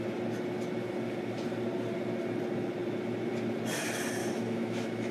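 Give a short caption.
Steady hum inside a JR Kyushu 305 series electric train car, with fixed tones and no rise or fall in pitch.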